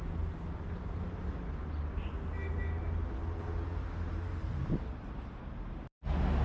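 City street traffic: a steady low rumble of passing cars, which cuts out for a moment near the end.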